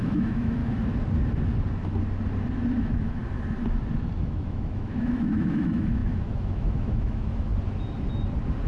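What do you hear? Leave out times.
Wind rushing across a handheld 360 camera's microphone during parachute canopy flight, heard as a steady low rumble.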